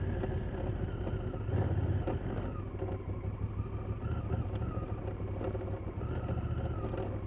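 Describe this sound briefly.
Honda Africa Twin's parallel-twin engine running as the motorcycle is ridden, its revs rising and falling repeatedly.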